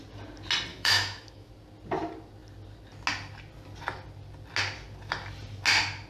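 Kitchen knife chopping a soft roasted tomato on a ceramic plate: about ten sharp taps of the blade striking the plate, unevenly spaced, roughly one every half second to a second.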